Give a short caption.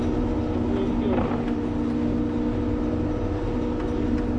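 Wheel loader's diesel engine running under load while it pushes snow with a Metal Pless pusher, a steady engine hum throughout.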